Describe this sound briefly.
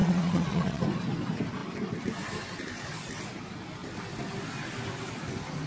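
City street traffic.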